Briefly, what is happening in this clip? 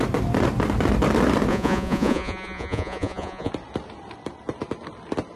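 Fireworks crackling and popping densely over a low rumble.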